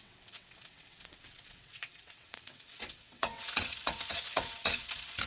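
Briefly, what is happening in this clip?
Chopped garlic sizzling quietly in hot oil in an iron wok, with occasional clinks of a metal ladle.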